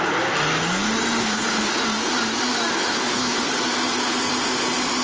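Vitamix 5200 blender running loud, pureeing strawberries. Its motor climbs in pitch about half a second in, then holds a steady high speed.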